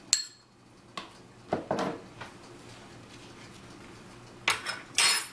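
A metal spoon clinking and scraping against a small bowl and a stainless steel mixing bowl as chopped garlic is pushed in, with a few separate clinks. Near the end comes a louder pair of clinks with a brief ring as the bowl and spoon are set down.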